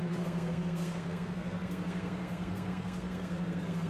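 A loud, steady low hum, unchanging, over a faint background hiss.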